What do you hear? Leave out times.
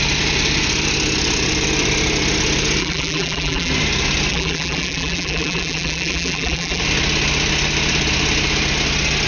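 North American T-28 Trojan's radial piston engine and propeller running steadily in cruise flight, heard from inside the cockpit, with a hiss of air over it.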